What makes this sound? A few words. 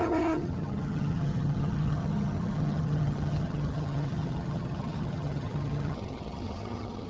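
vehicle horn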